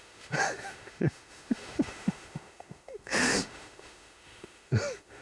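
A hunter imitating moose rut calls with his voice: a few short low grunts, two rising-and-falling calls, and a breathy snort-like blast about halfway through.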